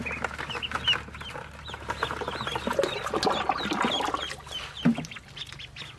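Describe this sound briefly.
A brood of ducklings peeping.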